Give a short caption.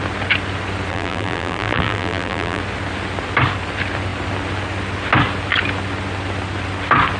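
Axe blows chopping into a tree trunk.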